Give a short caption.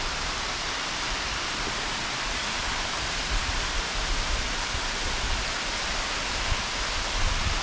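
Steady rush of falling and flowing water from a waterfall.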